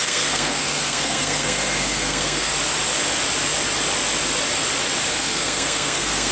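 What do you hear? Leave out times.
Rice mill machinery running: a steady, loud mechanical drone and hiss from motors, blowers and fans, with a low hum.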